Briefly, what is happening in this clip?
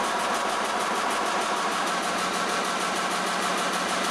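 Vibrating motors shaking two mounted video screens: a loud, steady, fast rattling buzz with an even hum beneath it.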